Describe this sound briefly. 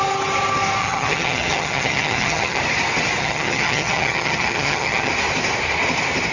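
Passenger train hauled by a diesel locomotive rolling past at speed, its carriages' wheels rumbling and clacking over the rail joints.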